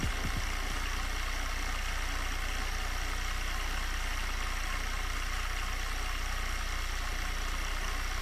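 Industrial overlocker (serger) running steadily while stitching fabric: an even motor hum under the whir of the needle and looper mechanism.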